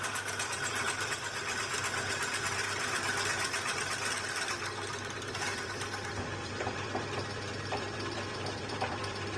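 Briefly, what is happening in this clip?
Metal lathe running a boring bar between centres through a workpiece clamped to the saddle: a steady motor and gear hum under the hiss and chatter of the cut.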